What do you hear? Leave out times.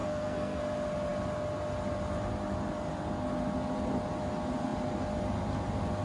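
2000 Sea-Doo Speedster jet boat's engine running steadily under way.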